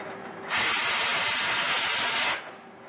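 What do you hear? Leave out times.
CNC lathe running with its spindle turning the workpiece, a steady machine hum.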